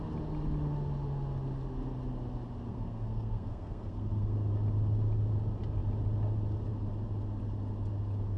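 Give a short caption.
Renault Clio 182's 2.0-litre four-cylinder engine heard from inside the cabin.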